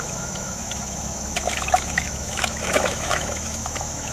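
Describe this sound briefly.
Water splashing and sloshing in shallow water.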